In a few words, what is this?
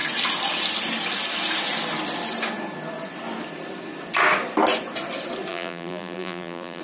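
pouring liquid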